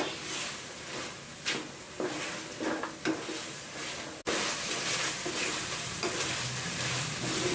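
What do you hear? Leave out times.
Chicken pieces and chicken feet sizzling in green curry paste in an aluminium pot, stirred with a wooden spatula.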